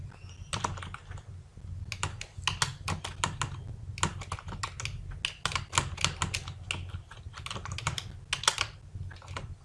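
Computer keyboard typing: quick, irregular key clicks in runs with short pauses, faint against a low steady hum.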